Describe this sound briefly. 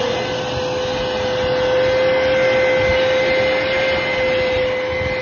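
Vacuum cleaner running steadily on fabric sofa upholstery, a constant high motor whine over rushing suction hiss. The pitch dips briefly a few times.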